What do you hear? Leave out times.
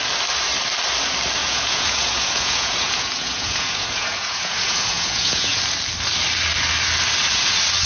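Marinated sirloin steak sizzling on a hot Weber Traveler flat-top griddle.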